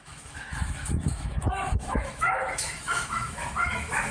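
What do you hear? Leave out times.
Several dogs barking and yipping in short, irregular calls, with some whimpering.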